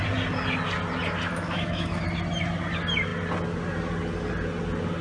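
Outdoor background: a steady low hum with faint bird chirps over it, mostly in the first half.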